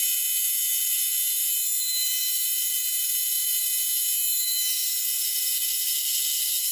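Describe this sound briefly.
Milling machine spindle running steadily while an end mill cuts a helical groove into a rifling-button blank, with a steady whine over the hiss of the cut.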